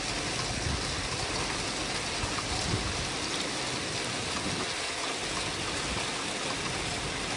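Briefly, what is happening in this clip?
Hail and rain pelting wet pavement: a dense, steady hiss with a few sharper clicks of single stones.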